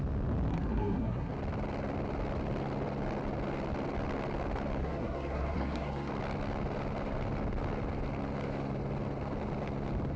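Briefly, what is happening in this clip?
Helicopter rotor and engine noise, a steady drone that holds, fading and returning at moments.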